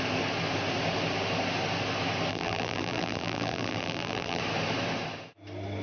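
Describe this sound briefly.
Bosch WAS20761TR front-loading washing machine running a wash, its drum turning with a steady motor hum.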